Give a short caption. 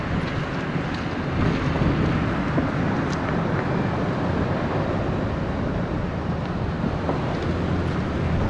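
Car driving along city streets: steady road and engine noise.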